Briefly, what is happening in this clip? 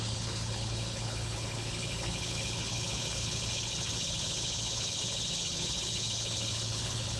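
Cicadas buzzing in long waves that swell and fade, over a low steady hum.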